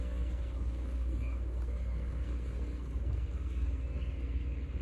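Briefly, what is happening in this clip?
A boat engine running steadily: a low, even rumble with a faint steady hum above it.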